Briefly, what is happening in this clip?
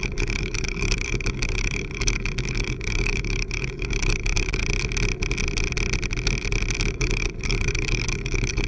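Steady wind and road noise picked up by a bicycle-mounted camera riding a wet road in the rain.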